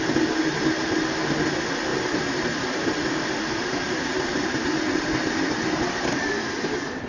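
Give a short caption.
Milling machine spindle running steadily as an end mill cuts into an aluminium block, with a steady motor hum.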